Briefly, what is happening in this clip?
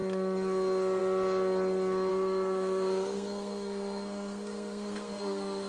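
Upright bagless vacuum cleaner running with a loud, steady motor whine whose pitch dips and shifts briefly a few times.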